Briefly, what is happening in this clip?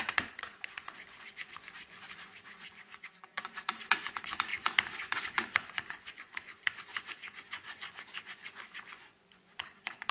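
Silicone spatula stirring egg yolk and mashed banana in a small glass bowl: rapid scraping and clicking against the glass.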